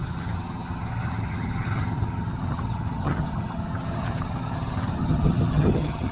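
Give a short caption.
An engine idling steadily, a low even hum at constant pitch.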